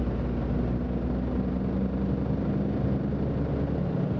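Mercedes-Benz Atego bitruck's diesel engine running steadily at cruise, with road and tyre noise, heard inside the cab.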